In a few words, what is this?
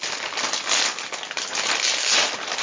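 plastic bag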